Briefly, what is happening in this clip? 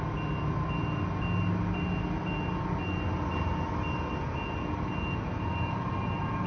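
Stadler double-deck electric multiple unit starting away from the platform.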